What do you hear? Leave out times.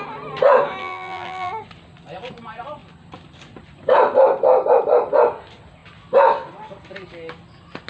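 A dog barking in repeated bouts of short, loud barks.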